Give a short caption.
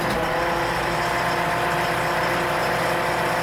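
Diesel engine of a JCB 3DX Xtra backhoe loader running steadily at idle, no throttle, while its hydraulics lift the front loader arms with the high-speed loader function switched on, heard from inside the cab.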